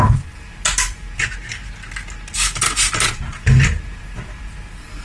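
Hands handling small hard objects on a hard surface: a sharp knock just after the start and another about three and a half seconds later, with short scraping, crinkling sounds between them.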